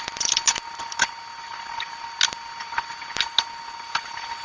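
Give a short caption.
Sped-up handling sounds of a person working with fabric at a sewing station.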